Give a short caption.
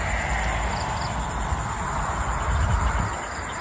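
Rural outdoor ambience.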